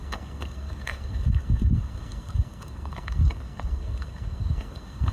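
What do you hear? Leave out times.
A dog chewing and biting raw chicken: scattered wet clicks and crunches.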